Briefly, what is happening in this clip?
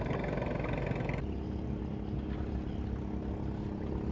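An engine running steadily, its hum drifting a little up and down in pitch.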